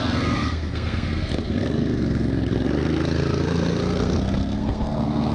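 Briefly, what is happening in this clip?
Can-Am 400 XT ATV's single-cylinder engine running while riding.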